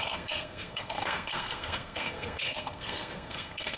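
Scissors trimming fine fly-netting mesh along the edge of a metal vent cover: a series of short, light snips and clicks at uneven intervals, several close together near the end.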